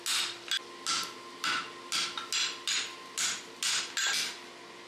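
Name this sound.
hammer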